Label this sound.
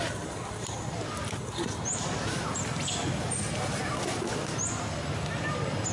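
leaf litter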